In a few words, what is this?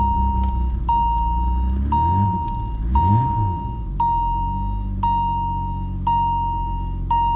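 car engine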